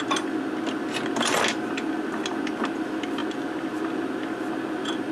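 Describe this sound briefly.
Harbor Freight mini mill's table being worked by hand at its handwheel: scattered light metallic clicks and clinks.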